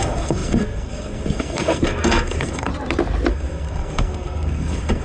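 Scattered knocks and clatters of items being handled and packed onto a cart, about half a dozen sharp ones, over a low steady rumble.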